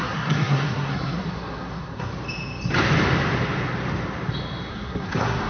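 Squash rally: a squash ball struck by rackets and smacking off the court walls, one hit about every second, with the loudest a little past halfway, and short high squeaks of players' shoes on the court floor.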